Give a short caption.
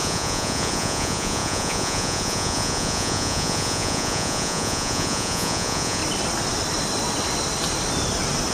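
Steady high-pitched insect chorus, cricket-like.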